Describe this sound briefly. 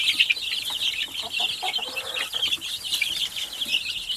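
Domestic hens clucking in short bouts.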